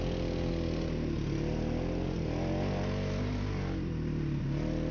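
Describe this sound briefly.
Polaris 570's single-cylinder engine running while riding, its revs rising and falling with the throttle, dropping sharply several times and climbing back up.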